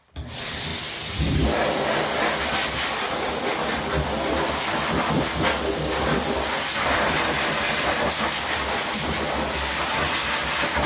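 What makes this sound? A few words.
blow dryer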